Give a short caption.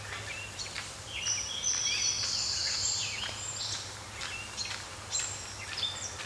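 Several birds chirping and calling in quick short notes, with a steady low hum underneath.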